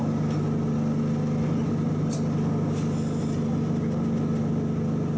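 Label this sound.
tram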